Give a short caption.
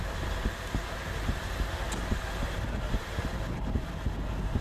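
A motor vehicle engine idling: a steady low rumble.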